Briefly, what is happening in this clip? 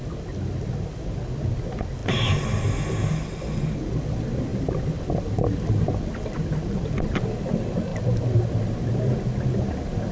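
Underwater ambience picked up by a camera in a dive housing.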